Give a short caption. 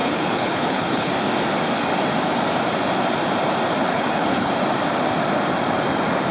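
Pacific Ocean surf breaking: a steady, even rush of noise with no single wave standing out.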